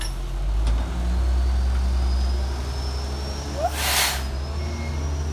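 Crane Carrier LET1 garbage truck's engine running with a steady low drone. About four seconds in comes a short air-brake hiss.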